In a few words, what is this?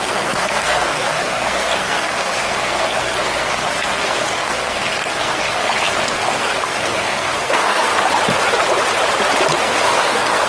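stream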